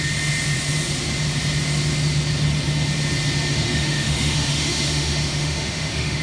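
Jet airliner's engines at takeoff power during the takeoff roll: a steady rumble with a thin, high whine over it. It swells slightly in the middle.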